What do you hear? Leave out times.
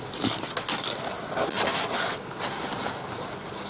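A backing sheet being peeled off and paper and fabric rustling and crinkling as a fabric covering is smoothed down by hand onto a journal cover.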